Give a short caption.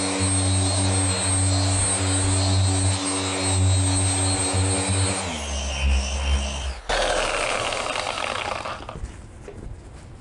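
Porter Cable dual-action polisher with a foam finishing pad running steadily on car paint, polishing out compounding marks.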